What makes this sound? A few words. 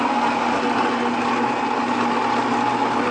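coffee grinder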